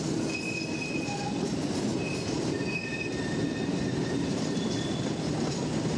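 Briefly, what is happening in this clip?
Double-headed Class 50 diesel locomotives with English Electric 16-cylinder engines working under power, a steady heavy engine drone. High squealing tones come and go over it from the wheels on the curve, with a few clicks from the rail joints.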